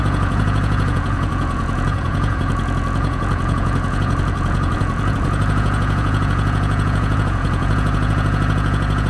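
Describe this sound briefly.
Radical SR3 race car's engine idling steadily, heard from the open cockpit.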